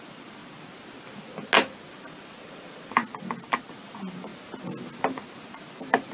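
Small craft pieces and tools handled on a cutting mat: one sharp tap about one and a half seconds in, then several lighter clicks and taps.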